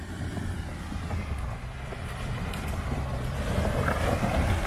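VW Amarok 3.0 V6 diesel pickup's engine running under load on a steep climb of loose rock, with stones crunching and clicking under the tyres through the second half.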